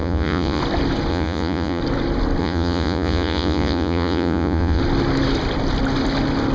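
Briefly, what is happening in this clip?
Wind buffeting the microphone over water rushing along the hull of a Sunfish sailboat under sail.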